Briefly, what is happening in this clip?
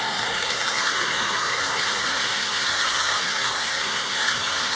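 Model train running past close by, its cars rolling over the layout track: a steady rushing noise of wheels on rail.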